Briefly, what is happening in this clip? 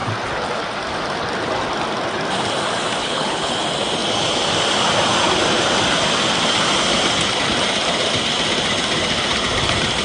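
5-inch gauge live-steam 15xx 'Speedy' pannier tank locomotive running along the track: a steady mix of engine and wheel noise with steam hissing.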